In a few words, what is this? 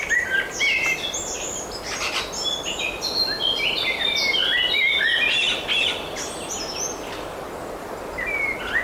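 songbird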